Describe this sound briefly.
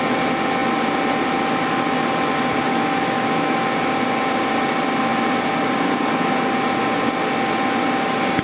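A Daewoo Puma 10HC CNC lathe running under power: a steady mechanical whine of several pitched tones over a hiss.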